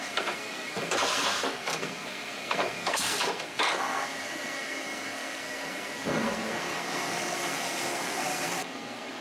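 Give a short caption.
Milling machine running with a steady hum of fixed tones.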